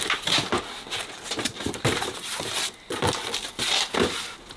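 Cardboard box being opened by hand: the flaps rustle and knock, with a few short, soft thumps at irregular intervals.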